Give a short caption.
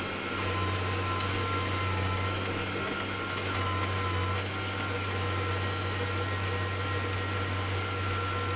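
Case IH MX285 tractor's six-cylinder turbo-diesel engine running steadily under load, pulling a land leveller. A high whine slowly falls in pitch, and there are a few sharp clicks.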